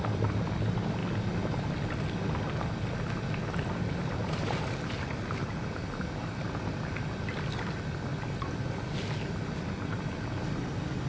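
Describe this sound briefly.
Mutton stock boiling in a pot over a gas flame turned up high: steady bubbling with scattered small pops, over a low steady hum.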